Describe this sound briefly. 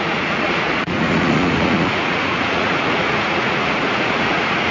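A large waterfall close up: a loud, steady rush of heavy falling water and spray.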